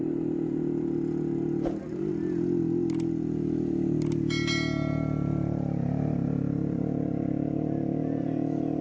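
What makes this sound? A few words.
motorcycle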